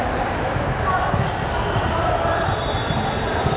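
Busy gymnasium hubbub: many overlapping voices echoing in a large hall, with balls thudding on the hardwood floor.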